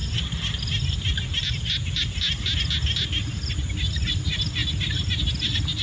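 Outdoor dusk chorus of many birds chirping: a dense, continuous run of short high calls over a steady low rumble.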